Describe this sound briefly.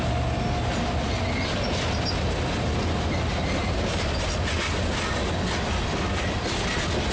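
A diesel-hauled freight train passing close by.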